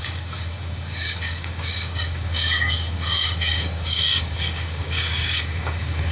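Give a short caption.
A hand-forged, mirror-polished chisel made from leaf-spring steel shaving through the edge of a sheet of paper in a run of short, quick cutting strokes, a test of the freshly honed edge's sharpness.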